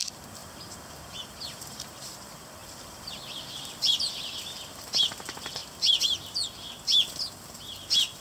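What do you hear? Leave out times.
A flock of house sparrows chirping in short, sharp, irregular bursts while birds flutter their wings coming and going at a seed feeder.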